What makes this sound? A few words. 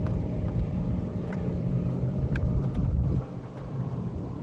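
boat motor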